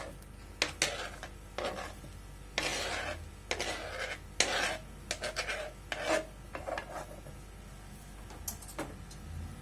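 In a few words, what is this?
cutting board scraping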